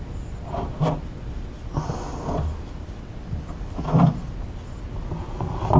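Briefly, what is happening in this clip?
A flat spreader scraping and smoothing two-part panel-bond adhesive over the sheet-metal firewall, in a few short strokes. A couple of light knocks follow.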